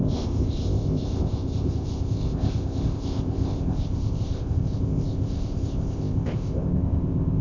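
Whiteboard eraser rubbing back and forth over a whiteboard, wiping off marker writing in quick scraping strokes, about three a second. The strokes stop near the end, followed by a single sharp knock.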